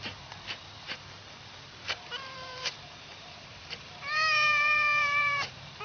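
Red fox calling: a short, high-pitched call about two seconds in, then a long, steady call lasting about a second and a half, which is the loudest, and a brief rising call near the end. Faint clicks fall in the quiet gaps between the calls.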